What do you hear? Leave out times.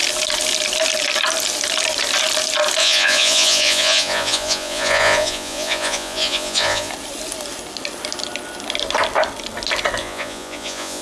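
Butter sizzling in a small enamel saucepan on a gas burner as it is cooked into brown butter, stirred with a spatula. A few knocks come first.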